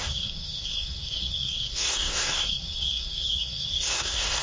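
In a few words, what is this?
crickets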